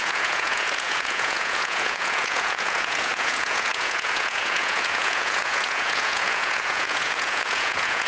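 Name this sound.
applause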